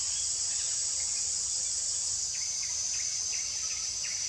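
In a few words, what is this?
insects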